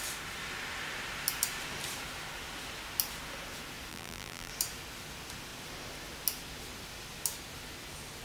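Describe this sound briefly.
Computer mouse clicking.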